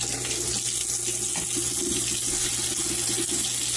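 Kitchen faucet running steadily into a stainless steel sink, the stream splashing as a knife and a plastic cutting board are rinsed under it.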